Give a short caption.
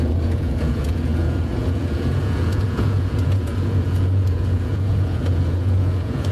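Four-wheel-drive vehicle's engine running steadily in low gear on a rough rocky dirt track, a loud low drone heard from inside the cab, with occasional knocks and rattles as it goes over bumps.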